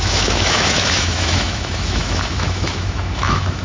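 Leaves of a coffee plant rustling as they are let go, then footsteps on a gravel path, over a steady low hum. The rustling is loudest in the first two seconds.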